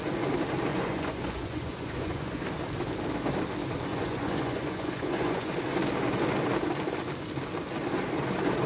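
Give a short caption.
Heavy monsoon downpour pouring steadily onto flooded pavement, a dense continuous hiss of splashing rain.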